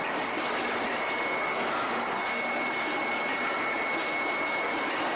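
Medium-frequency induction heating furnace running on a factory floor: a loud, steady roar of machinery noise with a constant high-pitched whine.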